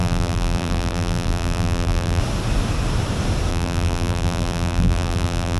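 Waterfall and the river below it rushing steadily, with a brief low thump about five seconds in.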